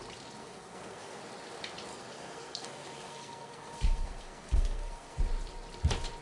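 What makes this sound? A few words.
footsteps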